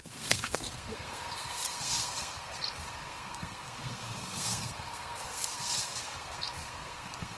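Pruning shears snipping through a green garden hose: a few sharp snips within the first second. Then a steady low outdoor rumble with occasional soft rustling.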